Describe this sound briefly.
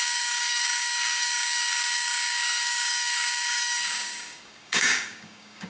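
Benchtop drill press running at slow speed, boring a 20 mm hole into a wooden block with a Forstner bit: a steady motor hum with cutting noise.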